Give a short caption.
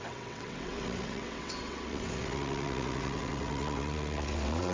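Jeep Wrangler JK's engine working off-road, its revs dipping and rising, holding steady.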